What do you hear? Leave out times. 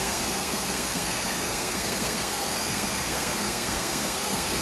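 Waterfall pouring onto rock, a steady, even rush of water.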